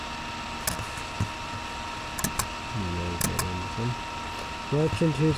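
A few sharp, dry clicks: one about half a second in, then two quick pairs around the middle, between snatches of a man's voice.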